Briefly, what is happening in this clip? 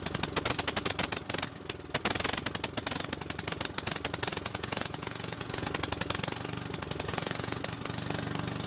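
Small petrol generator engine, long unused, running with a fast, even firing beat.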